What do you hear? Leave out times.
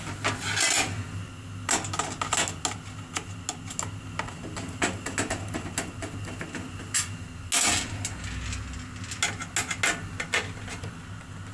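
Scattered metallic clicks and clinks of a screwdriver working the screws out of a National NV-7500 VCR's sheet-metal bottom cover.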